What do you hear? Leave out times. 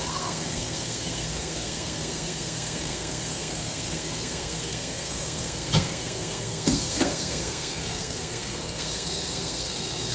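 Steady hiss, with a few scattered knocks and clatters of cookware.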